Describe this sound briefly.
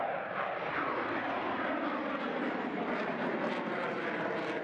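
F-16 fighter jet's single turbofan engine heard from the ground as the jet flies overhead: a loud, steady rushing jet noise with faint tones sliding slowly in pitch through it.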